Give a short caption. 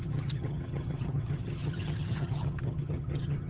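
Small boat engine running steadily at low revs.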